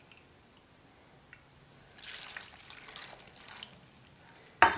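Apple cider vinegar poured from a metal measuring cup into a pan of diced vegetables, a short splashing pour about two seconds in. Near the end, a sharp clack as the metal measuring cup is set down on a wooden cutting board.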